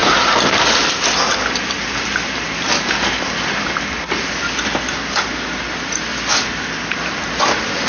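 Clothing rustling and scattered light knocks and clicks as a person gets dressed and moves about a room, over a faint steady hiss.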